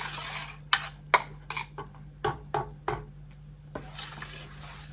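Metal spoon stirring rice-flour batter in a stainless steel bowl. A brief swish of stirring comes first, then a string of light clinks as the spoon knocks and scrapes against the bowl, about seven in all, and another soft swish near the end.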